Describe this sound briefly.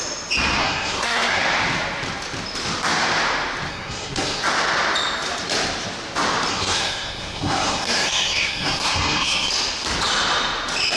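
Squash rally.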